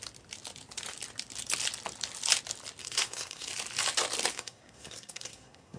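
Crinkling and crackling of plastic packaging and trading cards being handled and shuffled, a dense run of irregular crackles and clicks that thins out near the end.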